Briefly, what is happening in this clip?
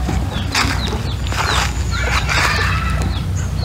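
Two dogs play-fighting.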